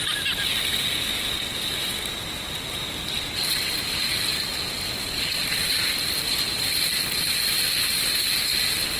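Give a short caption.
Whitewater rushing and splashing around a kayak running river rapids, heard from the boat's bow.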